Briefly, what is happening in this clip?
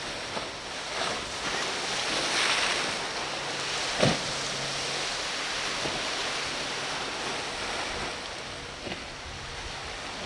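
Choppy inlet water and surf washing steadily.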